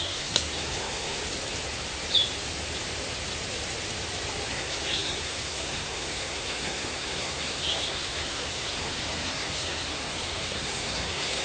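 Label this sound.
rain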